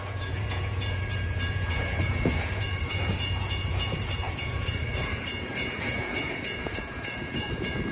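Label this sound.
crossing bell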